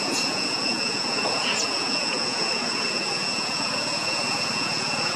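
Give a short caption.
Steady, unbroken insect chorus ringing at several high pitches at once.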